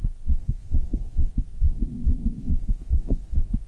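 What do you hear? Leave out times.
A person's heart beating fast and regularly, a steady train of low thumps made as the heart valves open and close. A few soft low swells rise under the beats now and then.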